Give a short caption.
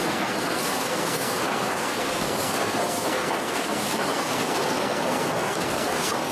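Automatic lumber stacking machine running: a steady, dense mechanical clatter with frequent short knocks of boards and metal scattered through.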